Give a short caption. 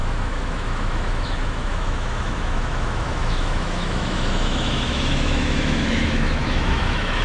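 Car driving on a road.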